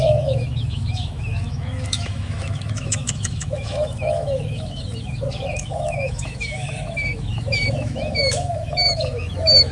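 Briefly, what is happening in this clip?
Birds calling.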